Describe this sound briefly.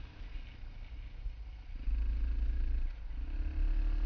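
Dirt bike engine running along a gravel road, with wind rumbling on the microphone.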